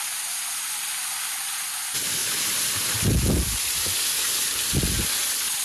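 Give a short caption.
Waterfall's falling water making a steady, loud hiss.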